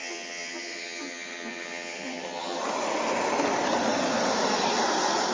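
Turbine engine of a model Freewing F-22 jet, a loud, even rushing jet noise that swells about halfway through as the model lands and rolls out on the ice.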